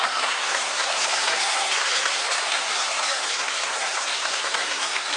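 Studio audience applauding after a punchline, the clapping slowly easing off.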